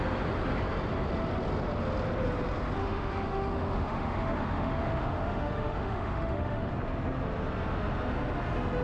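Steady rush of wind and road noise from a motorcycle riding at speed on the highway, with a faint wavering hum in it.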